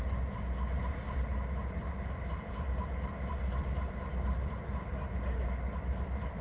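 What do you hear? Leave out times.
Canadian Pacific F-unit diesel locomotives and red road units running at low throttle as they back slowly through the rail yard toward a train for coupling: a steady low rumble.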